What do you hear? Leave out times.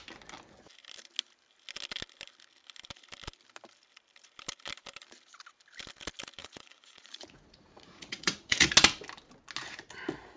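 Hands working lengths of electrical wire with hand tools to splice scrap pieces together: several short bursts of scraping, rustling noise with small clicks in between.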